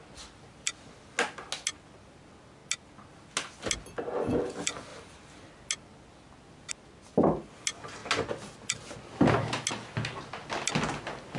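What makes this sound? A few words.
clock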